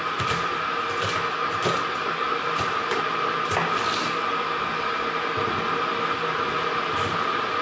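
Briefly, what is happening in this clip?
Chef's knife chopping a yellow bell pepper on a wooden cutting board.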